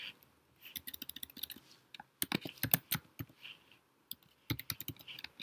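Computer keyboard typing: faint, quick keystroke clicks in irregular bursts.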